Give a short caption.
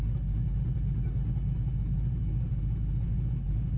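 Turbocharged LS V8 in an S10 drag truck making a quarter-mile pass. It runs at a low idle.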